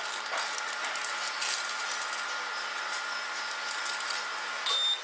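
Microwave oven running with a steady hum while pork rinds crackle and pop inside their bag. About five seconds in the hum cuts off and the microwave starts beeping in short high beeps, signalling the end of the cooking cycle.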